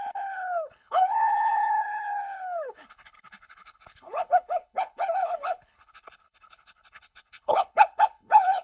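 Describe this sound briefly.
A dog yipping in quick runs of short high notes.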